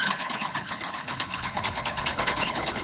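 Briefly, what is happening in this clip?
2013 Caterpillar D6N LGP crawler dozer on the move: its diesel engine running under a rapid, dense clatter of the steel track links.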